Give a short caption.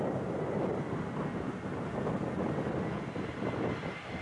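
Twin jet engines of an American Airlines Airbus A320-family airliner landing, with a rising engine noise as it nears.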